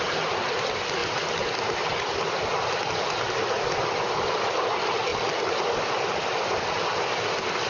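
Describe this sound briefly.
Steady rushing noise of a 7¼-inch gauge miniature railway train with a Black 5 locomotive on the move, even and unbroken throughout.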